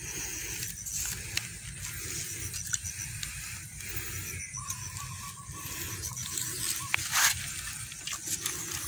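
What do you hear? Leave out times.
Splashing in shallow muddy water, with irregular rustling, scuffing and clattering as a struggling waterbird is caught and handled against sticks and dry reeds.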